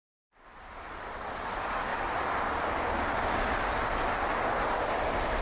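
Boeing 787-9 jet airliner on final approach, its engines heard as a steady rushing noise with a low rumble beneath. The sound starts about half a second in and grows louder over the next two seconds, then holds steady.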